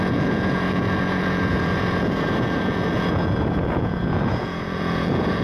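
A YX 160cc four-stroke pit bike engine running steadily under way, easing off briefly about four and a half seconds in.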